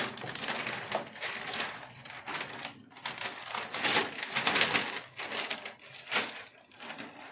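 Crackling and rustling of a self-adhesive vinyl sheet and its paper backing as they are peeled, handled and smoothed down onto a countertop by hand, loudest about halfway through.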